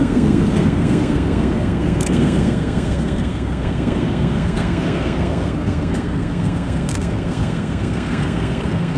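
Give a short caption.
SM42 diesel shunting locomotive running as it hauls a short string of open freight wagons away, its engine sound slowly fading. A few sharp clicks from the wheels and wagons on the track come through it.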